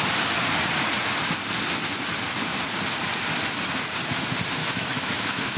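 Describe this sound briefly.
Muddy floodwater from an overflowing river rushing down a street in a torrent, under heavy rain: a steady rushing noise with a bright hiss on top.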